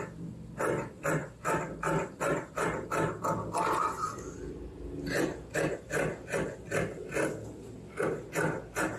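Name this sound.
scissors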